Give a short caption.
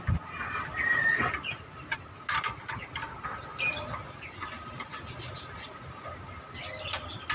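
Hand tools on the fuel injection pipe nuts of a Hino F20C diesel's open cylinder head: a few sharp metallic clicks scattered through.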